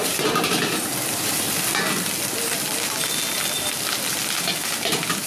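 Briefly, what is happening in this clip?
Hot oil sizzling in a large iron kadai as cooked rice is stirred through it. A metal ladle scrapes and clicks against the pan again and again.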